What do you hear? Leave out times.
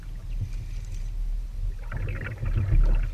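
Low wind and water rumble and knocks on a camera mounted on a plastic sit-on-top kayak, with water lapping at the hull.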